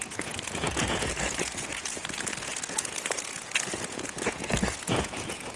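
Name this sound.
dog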